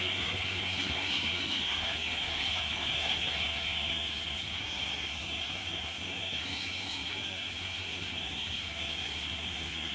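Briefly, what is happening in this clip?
Hitachi HID diesel-electric locomotive running light past.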